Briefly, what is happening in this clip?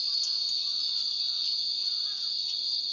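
Many hanging metal wind chimes tinkling in irregular clusters as the breeze stirs them, over a steady high-pitched drone of insects.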